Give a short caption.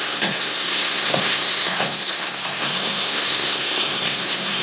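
Carrot and green-bean strips sizzling in hot ghee and oil in a nonstick kadai, stirred with a wooden spatula that scrapes and taps the pan now and then. The vegetables are freshly added, and the sizzle eases gradually.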